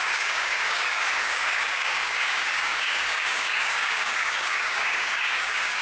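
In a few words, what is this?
audience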